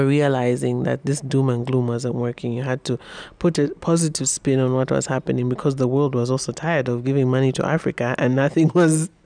… after interviewing the media consultant and journalist Samba Yonga on her role as co-founder of the Women’s history museum in June, I managed to catch up with Samba for a more extensive interview on her personal story; actually it was the very last day and even hours of my stay in Zambia… so here’s an excerpt from the middle of the interview with Samba, where she lets us share into her view back home from London and, her reflections and research about the Zambian and wider expat community abroad…
listen to the entire interview with Samba Yonga here:
Lusaka Province, Zambia, 12 December 2018, ~12:00